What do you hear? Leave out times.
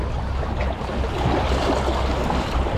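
Sea water lapping and splashing.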